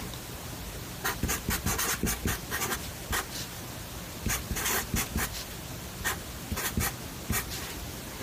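Marker pen writing on a stack of paper: faint, short strokes in small bunches with pauses between, as terms of an equation are written out.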